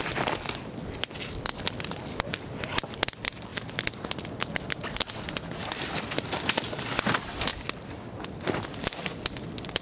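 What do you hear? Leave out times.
Wood campfire crackling, a dense, irregular run of sharp pops and snaps.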